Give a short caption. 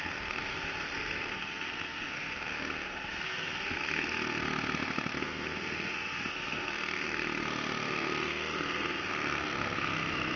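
Milwaukee M18 Fuel Sawzall cordless reciprocating saw with a heavy-duty wood blade, cutting through raw, wet green wood.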